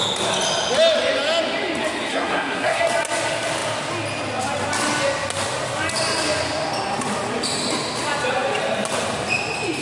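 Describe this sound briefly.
Doubles badminton rally: repeated sharp racket hits on the shuttlecock, with people talking in the background, in a large indoor hall.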